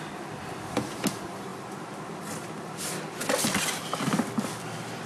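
Light clicks and taps on plastic: two sharp clicks about a second in, then a short burst of tapping and rustling in the second half, as a hand moves pieces of cooked chicken around a plastic food dish in a plastic tub.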